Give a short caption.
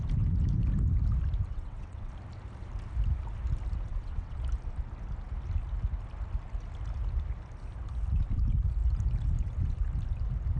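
A running mountain stream rushing steadily.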